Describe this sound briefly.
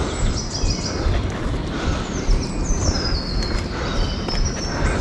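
Woodland birds singing.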